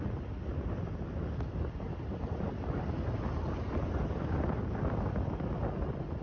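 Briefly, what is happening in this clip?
Wind buffeting the microphone: a loud, rumbling, ever-shifting rush with no steady tone.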